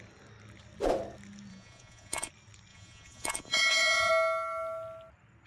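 A knock, two sharp clicks, then a metal object struck hard and ringing with a clear bell-like tone that fades over about a second and a half.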